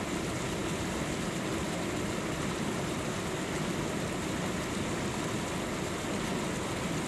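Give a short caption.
Steady, even rush of a waterfall: falling water pouring and splashing without a break.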